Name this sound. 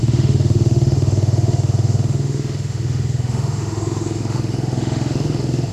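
engine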